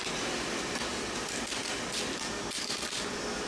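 Scissors snipping open paper packets of unflavored gelatin: a handful of faint, short snips and paper crinkles, spread out at uneven intervals.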